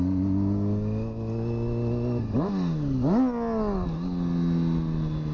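Honda CBR sportbike engine pulling steadily at low revs, given two quick blips of the throttle, each a sharp rise and fall in pitch, about two and a half seconds in. It then settles back to a steady, slowly falling tone.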